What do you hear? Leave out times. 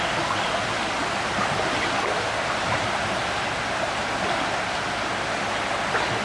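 Steady rushing of a flowing river.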